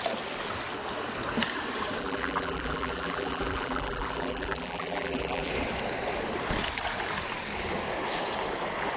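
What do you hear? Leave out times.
Steady rush of creek water running over a shallow riffle, with a low wind rumble on the microphone underneath.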